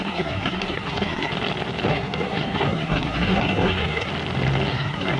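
Pot of fish and vegetables simmering in a sour broth, with a steady crackle of small bubbles popping.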